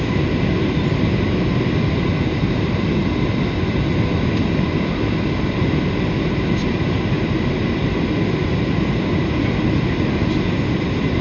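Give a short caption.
Cabin noise inside a Boeing 737 descending on approach to land: a steady rumble of the jet engines and rushing air, with a faint steady whine on top.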